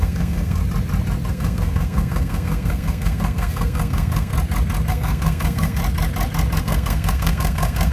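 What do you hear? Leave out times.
John Deere two-cylinder tractor running at low speed with an even popping exhaust beat, growing louder and clearer as the tractor comes close.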